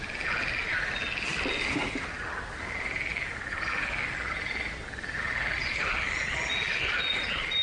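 A chorus of frogs croaking, calls of about half a second repeating over and over, with a few short high bird chirps near the end.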